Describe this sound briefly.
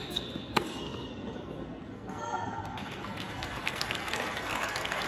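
Tennis rally on a hard court.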